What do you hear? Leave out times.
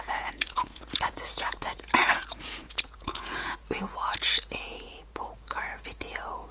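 Close-miked gum chewing.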